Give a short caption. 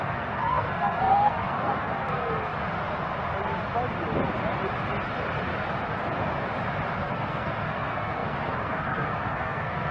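Steady noise of BAE Hawk jet trainers' engines running on the runway.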